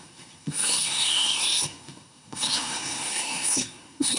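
Marker drawing on cardboard: two faint strokes of about a second each, with a short pause between.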